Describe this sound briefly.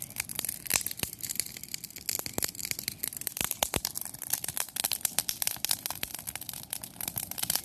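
Wood fire burning in an open fire pit, crackling steadily with a dense stream of sharp snaps and pops.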